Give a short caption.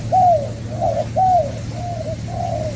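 Spotted doves cooing.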